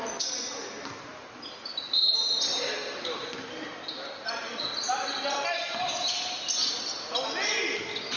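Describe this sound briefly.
Basketball bouncing on a hardwood gym floor during play, with short high sneaker squeaks and background voices of players and spectators, echoing in a large gym.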